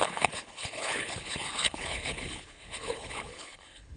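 Handling noise from a hand gripping and turning a small action camera: scrapes, rubbing and light knocks on the camera housing.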